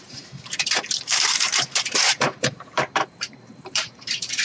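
Thin aluminum-foil heat shield crinkling and crackling as it is peeled off a laptop motherboard and handled, in irregular bursts with a few sharp clicks.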